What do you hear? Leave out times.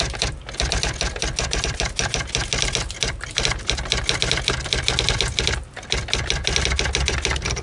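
Typewriter keys clacking in fast runs of strokes.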